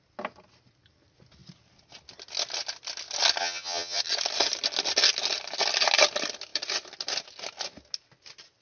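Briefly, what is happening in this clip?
Foil wrapper of a hockey card pack being torn open and crinkled by gloved hands.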